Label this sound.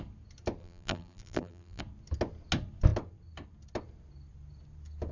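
ratchet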